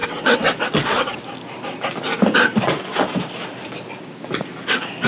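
A dog panting, with scattered short clicks and taps.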